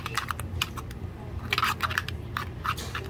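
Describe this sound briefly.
A spoon scraping and clicking against the sides of a small bowl in quick, uneven strokes, stirring a thick sauce into a paste.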